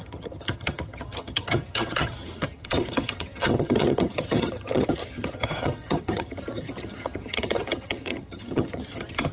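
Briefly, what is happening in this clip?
Hands working loose plastic trim and parts in a Volkswagen Golf 7's engine bay: irregular clicks, knocks and rattles of hard plastic, several sharper snaps among them.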